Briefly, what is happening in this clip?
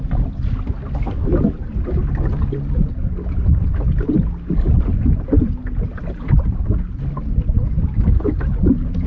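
Wind buffeting the microphone in a low, uneven rumble, with scattered knocks and handling noise from the boat.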